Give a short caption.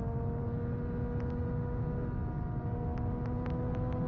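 Sport motorcycle engine running at highway speed, heard from on board with heavy wind rumble on the microphone.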